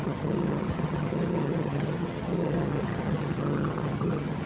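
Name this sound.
cat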